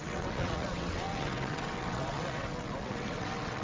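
Helicopter flying overhead: a steady, rapid rotor chop with engine noise, holding level throughout.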